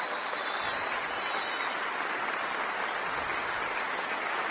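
Large convention-hall audience applauding steadily.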